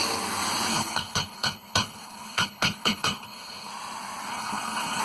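About eight sharp knocks in quick succession over two seconds, then diced onion and salo frying in a pan, the sizzle growing louder.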